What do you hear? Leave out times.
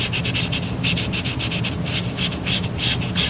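A dog panting quickly and evenly, faint.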